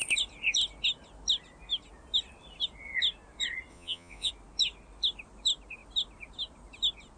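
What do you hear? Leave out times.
Common blackbird nestlings begging.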